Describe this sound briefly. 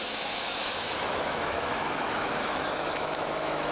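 Lisbon Tram 28 tramcar running along its street rails, heard from inside by an open window: a steady run of motor and wheel-on-rail noise with several held tones.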